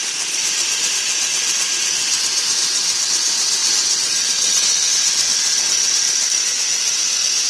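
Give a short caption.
K'NEX model of a Fairbanks Morse engine running: its plastic gears, shafts and flywheel whir steadily, high-pitched, with scattered clicks and rattles from the meshing gears.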